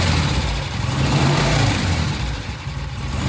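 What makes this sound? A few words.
motorcycle engine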